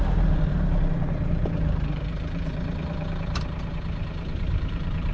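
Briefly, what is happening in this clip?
Vehicle driving slowly over a dirt lot.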